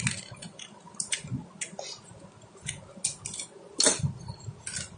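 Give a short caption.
Plastic pieces of a Rusty Rivets toy building kit clicking and knocking together as they are fitted by hand: scattered sharp clicks with short gaps.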